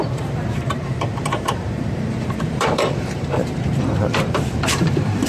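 Metal clicks and clinks of a wrench and clamps on car battery terminals as the battery is fitted, the loudest pair about two and a half seconds in, over a low steady engine hum.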